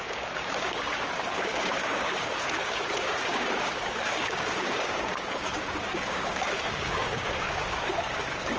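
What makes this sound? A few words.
waves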